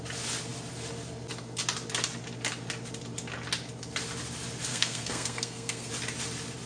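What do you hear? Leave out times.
Thin plastic grocery bag and a paper packet of fish-fry breading crinkling and rustling in irregular crackles as the breading is shaken out over catfish fillets in the bag. A steady low hum sits underneath.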